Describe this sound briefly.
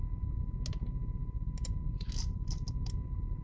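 Computer mouse clicking at irregular intervals, some clicks in quick pairs, over a steady low background hum.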